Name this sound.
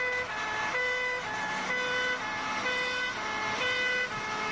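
siren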